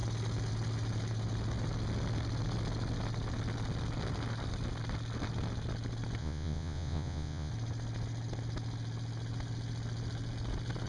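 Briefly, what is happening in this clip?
1937 Chevy rat rod truck's engine running low and steady.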